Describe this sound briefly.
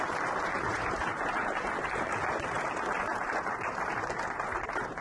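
Audience applauding.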